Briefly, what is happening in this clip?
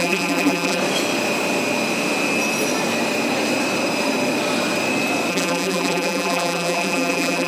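Stretch film casting line running at full production: a loud, steady machine noise from the extruder, motors and rollers, with a constant high-pitched whine over it.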